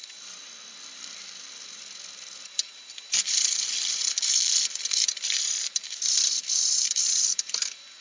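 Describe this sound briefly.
Hand sanding of a burl birch knife handle clamped in a vise: repeated scraping strokes of abrasive on wood.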